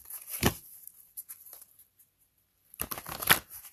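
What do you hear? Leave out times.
Tarot deck being shuffled and handled.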